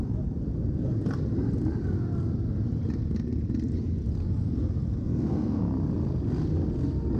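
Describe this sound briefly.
A procession of V-twin cruiser and touring motorcycles rolling past one after another, engines rumbling loudly.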